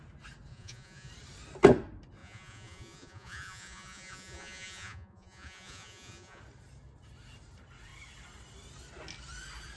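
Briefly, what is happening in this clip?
Losi Micro-B micro RC buggy's small electric motor and drivetrain whining in bursts as the throttle is applied and let off, with sharp knocks as the car hits the wooden deck, ramps or railing.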